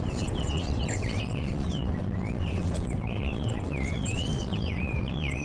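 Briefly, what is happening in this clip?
Birds chirping over outdoor background noise.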